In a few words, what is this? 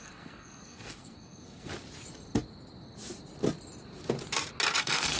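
cricket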